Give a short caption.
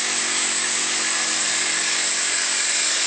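Corded jigsaw starting up and sawing steadily along a curved line through a thin wooden sheet, with a steady high whine over the blade's rasping.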